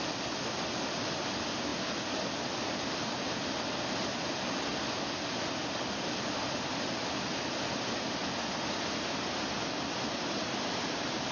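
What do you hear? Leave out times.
Small waterfall pouring over a rock ledge between boulders: a loud, steady rush of water.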